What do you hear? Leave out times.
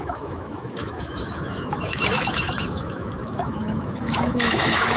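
Shallow estuary water sloshing and trickling as a cast net is thrown and hauled back in by a person wading.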